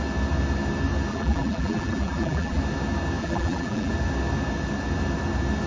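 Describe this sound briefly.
Steady drone of a running fan, even and unbroken, with a faint constant high whine above it.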